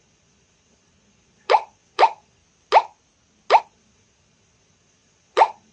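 A phone's key-press tone sounds five times at uneven intervals: each is a short, identical bloop that rises quickly in pitch. This fits the keypad sound of a JiSED A1 fidget-spinner phone as its buttons are pressed through the menu.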